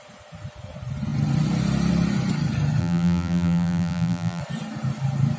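A motor or engine starts up about a second in and runs on steadily with a low hum, getting louder near the end.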